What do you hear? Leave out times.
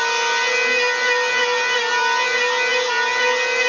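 DEKO electric hand planer running with a steady high whine, its cutter head shaving bark and wood off a honey locust log.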